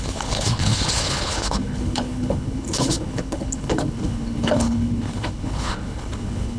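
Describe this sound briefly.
Bearded dragon eating: irregular sharp clicks and crunches of its jaws on food.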